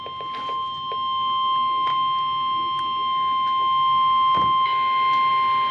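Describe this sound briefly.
NOAA Weather Radio receiver sounding a severe thunderstorm alert.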